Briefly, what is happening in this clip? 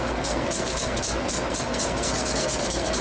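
Teal felt-tip marker scratching on paper in runs of quick back-and-forth strokes as a letter is coloured in, with a few short pauses between runs.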